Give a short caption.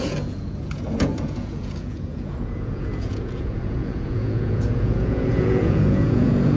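A few sharp clicks and knocks.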